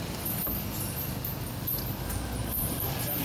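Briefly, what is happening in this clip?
Town street noise.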